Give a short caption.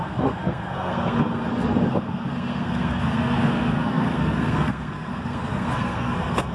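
Wind buffeting the microphone outdoors.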